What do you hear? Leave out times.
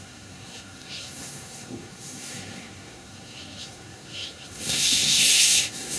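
Soft brush strokes of a round brush dabbing and dragging paint on paper.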